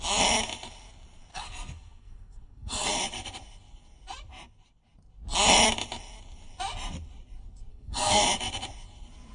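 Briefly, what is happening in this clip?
A person breathing slowly and heavily.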